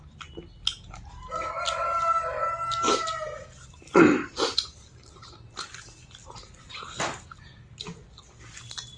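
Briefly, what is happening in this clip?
Close-up chewing and lip-smacking of a person eating rice and roasted pork by hand, with scattered small wet clicks.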